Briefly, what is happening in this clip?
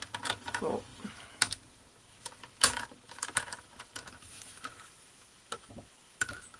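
Irregular clicks, taps and clatter of plastic cutting plates, a shim and a metal die being handled and fed through a die-cutting machine.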